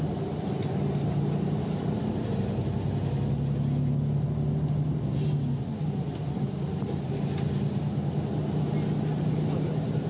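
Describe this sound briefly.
Inside a Kanto Railway route bus on the move.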